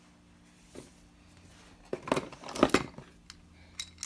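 Wooden toy train locomotives being handled and set down on the floor: a quick run of light wooden clacks about two seconds in, then a few single clicks.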